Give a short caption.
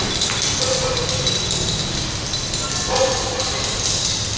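Objects in a sound-art performance: a scatter of small ticks and taps, with a few short mid-pitched tones.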